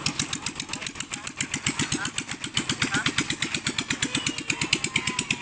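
Small single-cylinder engine idling, an even chugging of about nine beats a second.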